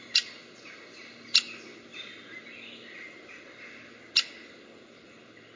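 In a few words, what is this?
woodpecker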